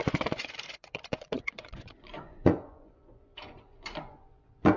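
Rapid metallic clicking for about two seconds, then four separate sharp metal clicks and knocks, as a Subaru transmission shaft is pressed into its rear bearing on a shop press.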